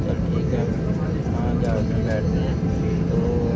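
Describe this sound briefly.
Steady low hum inside an Airbus A320 cabin waiting at the gate, with indistinct passenger chatter over it.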